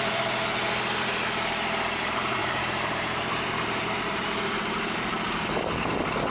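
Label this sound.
car engine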